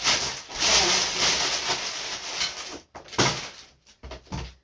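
Close, loud rustling for about three seconds, then a sharper rustle and a few short ones.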